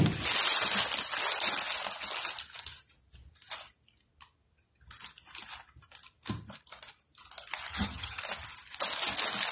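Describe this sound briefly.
Crumpled newspaper crinkling and crunching as it is pressed around a plastic bottle, with green painter's tape pulled and ripped from its roll. The rustling comes in bursts.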